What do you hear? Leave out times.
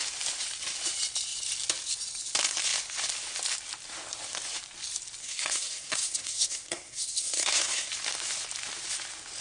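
Crumbly powder blocks being crushed, giving dense, irregular crisp crunches and crackles.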